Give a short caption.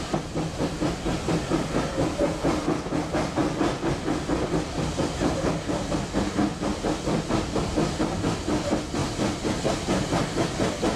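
Steam locomotive hauling its train, the exhaust chuffing in a fast, even rhythm over a steady steam hiss, heard from a carriage.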